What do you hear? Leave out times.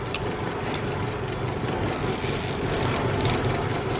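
Steady low rumble of a boat's engine running underway at sea, with wind and water noise.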